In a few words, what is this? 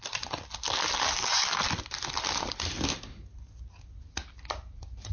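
booster pack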